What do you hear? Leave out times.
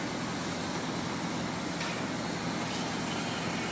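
A 100-ton electro-hydraulic CNC press brake running with a steady hum and hiss.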